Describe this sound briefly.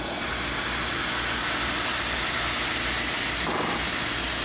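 Thin Swedish pancake batter poured into a hot frying pan, sizzling.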